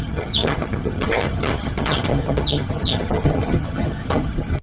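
Speaker cable and Cat 6 being fed down through the wall's top plate, rubbing and knocking against the wood framing, with short high squeaks that fall in pitch over and over. The sound cuts off abruptly near the end.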